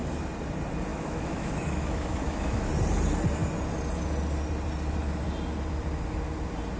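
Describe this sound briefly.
Roadside street ambience: continuous traffic noise with several people talking indistinctly nearby.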